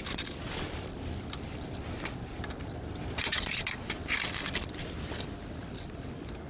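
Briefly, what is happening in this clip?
Metal parts of a multi-rod fishing rod holder clinking and rattling as it is adjusted by hand, in two bursts of light metallic clicks.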